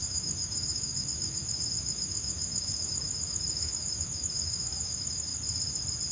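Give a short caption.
Insects trilling faintly and steadily, a continuous high-pitched pulsing trill over a faint low background hum.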